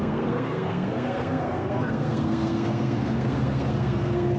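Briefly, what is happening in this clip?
IMCA Modified dirt-track race cars' V8 engines running around the oval in a continuous, steady low drone.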